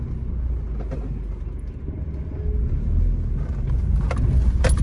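Car driving slowly over a rough dirt and gravel road, heard from inside the cabin: a steady low rumble of tyres and suspension over stones, with two sharp knocks or rattles near the end.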